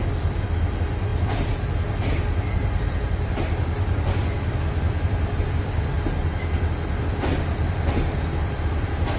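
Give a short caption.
Mohanagar Express passenger coaches rolling slowly past along a station platform as the train departs, with a steady low rumble and irregular sharp clicks of wheels over rail joints.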